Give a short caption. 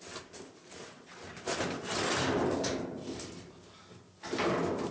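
Steel roof skin being pried and flexed off its inner bracing.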